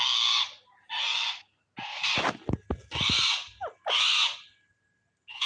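Rose-ringed (Indian ringneck) parakeet giving harsh, screechy squawks, about six calls roughly one a second. A few sharp clicks come near the middle.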